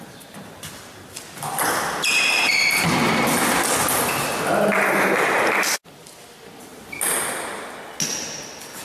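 Table tennis doubles rally: a celluloid ball knocking off rubber-faced paddles and the table in a hall. A loud stretch of mixed noise sits in the middle and ends abruptly.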